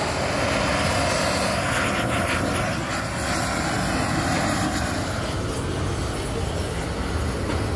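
Steady roar of a gas torch flame drying sand casting moulds, with a single sharp knock near the end as a metal mould flask is handled.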